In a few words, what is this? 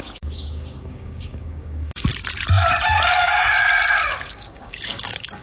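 rooster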